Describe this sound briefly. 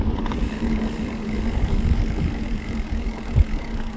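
Mountain bike rolling along a dirt trail.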